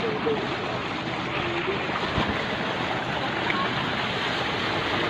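Steady rush of water pouring from a tubewell's discharge pipe into a concrete tank and churning there.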